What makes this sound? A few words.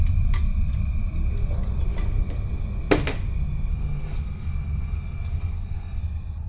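drone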